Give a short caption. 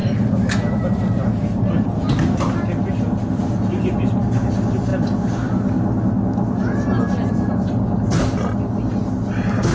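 Steady electric hum and running noise inside an ER9-series AC electric multiple unit rolling slowly.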